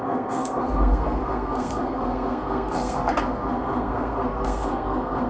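Simulated diesel engine running from the scale RC CAT 140H grader's sound unit: a steady engine drone, with a deeper rumble coming in about half a second in and short hisses every second or so.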